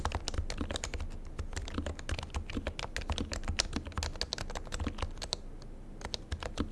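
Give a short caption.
Fast, continuous typing on an HHKB Professional 2 keyboard with lubed Topre switches and stabilisers: a dense, even stream of keystrokes.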